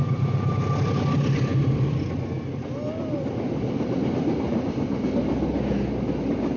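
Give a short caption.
Diesel locomotive passing close at speed.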